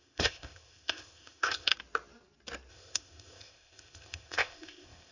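Scattered light clicks, taps and rustles of hands handling an opened lithium-ion e-bike battery pack, fingers and a small tool pressing and prying at the taped cell block.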